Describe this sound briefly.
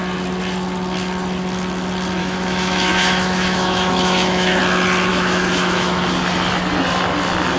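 Single-engine ultralight propeller plane taking off: the engine and propeller drone holds one steady pitch at takeoff power.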